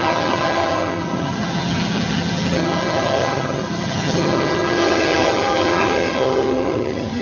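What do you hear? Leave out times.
A diesel locomotive's multi-chime air horn sounds a long, long, short, long pattern, the grade-crossing signal, as the freight train approaches.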